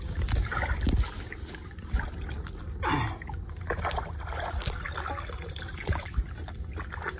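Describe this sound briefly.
Muddy water sloshing and splashing around arms that dig by hand into a submerged earth bank, with irregular gurgles, plops and a few sharp knocks.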